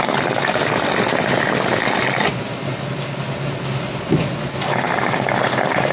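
Water bubbling in a small glass inline water pipe as air is drawn through it, in two runs of a few seconds with a short pause between them. A single sharp click falls in the pause, just before the second run.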